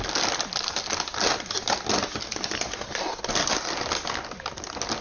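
Plastic snack bag of corn sticks crinkling and crackling as hands handle and open it, a dense run of crackles that grows fainter near the end.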